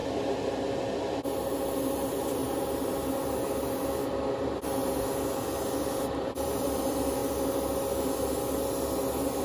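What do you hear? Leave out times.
Airbrush spraying gloss paint onto small plastic model car parts: a steady hiss over a constant motor hum.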